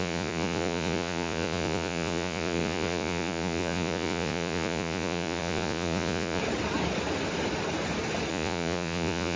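Steady rushing noise like running water, even and unchanging throughout.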